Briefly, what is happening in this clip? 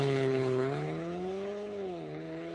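Volkswagen Golf R Mk7's turbocharged four-cylinder, breathing through an Armytrix valved exhaust, accelerating hard.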